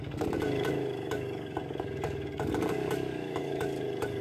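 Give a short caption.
Rajdoot 175's single-cylinder two-stroke engine idling.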